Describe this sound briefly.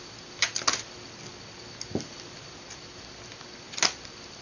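Small metal screws, nuts and washers clicking against each other as they are picked up and dropped by hand into a small plastic bag, with brief crinkles of the bag.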